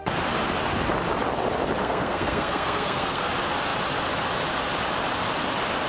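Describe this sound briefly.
Gullfoss waterfall's heavy flow plunging into its gorge.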